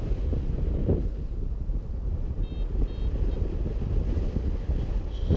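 Airflow buffeting the camera microphone during a paraglider flight, a steady gusty rush. A paragliding variometer beeps three short high beeps about two and a half seconds in and sounds a brief steady high tone near the end, its climb signal for rising air.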